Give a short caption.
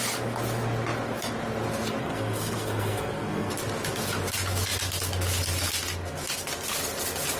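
Cardboard box and paper being handled: irregular rustles, crinkles and sharp clicks as the small retail box is opened and its folded paper manual pulled out and leafed through.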